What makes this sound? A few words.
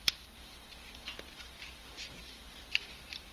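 screwdriver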